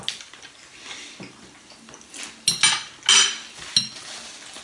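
Forks clinking against dinner plates: a handful of short, sharp clinks, the loudest about three seconds in.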